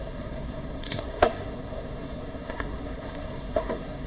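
A few short, sharp computer mouse clicks, some in quick press-and-release pairs, about four spread over the few seconds, over a steady low background hum.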